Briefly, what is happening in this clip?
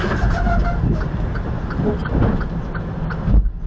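Steady engine hum and road noise of a semi truck heard from inside the cab.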